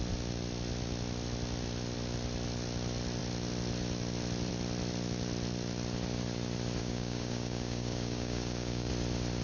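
Electrical mains hum with tape hiss on an old videotape sound track, after a few sharp clicks at a tape glitch at the start. The hum is steady and slowly grows louder.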